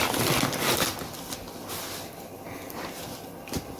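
Parcel packaging rustling and crinkling as it is handled for about a second, then a quiet stretch with a short sharp click near the end.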